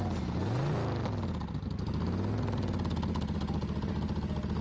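Motorcycle engine heard at its chrome slash-cut exhaust, the revs blipped once about a second in and falling back to a steady idle.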